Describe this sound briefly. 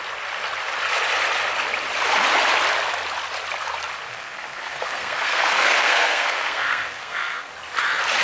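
Small sea waves washing onto the shore.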